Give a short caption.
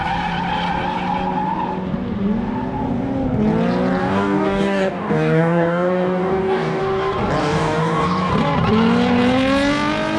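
Drift cars sliding: engines revving up and down hard over loud tyre squeal and skidding.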